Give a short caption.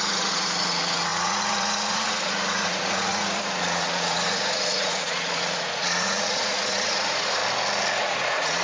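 Off-road 4x4 vehicle's engine running steadily at raised revs.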